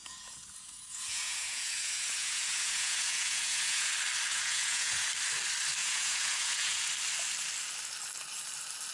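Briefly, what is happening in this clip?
Food frying in a hot pan: a few light clicks and knocks of utensils.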